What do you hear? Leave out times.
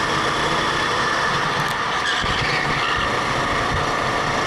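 Go-kart engines running on a track, a steady engine drone whose pitch drifts up and down with the throttle.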